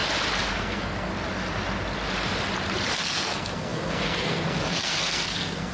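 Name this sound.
water lapping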